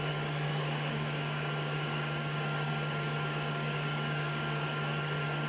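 Steady low electrical hum with a faint even hiss, unchanging throughout and with no other sounds.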